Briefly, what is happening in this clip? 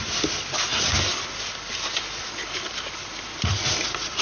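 Kodak No. 2 Cartridge Hawkeye Model C box camera, a leatherette-covered cardboard box, being handled: a few light knocks and clicks as its metal side clips are closed.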